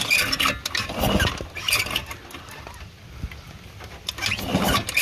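Eton DXL 90's 90cc two-stroke engine being cranked over in a few short bursts with pauses between, during a spark test. It does not fire because there is no spark.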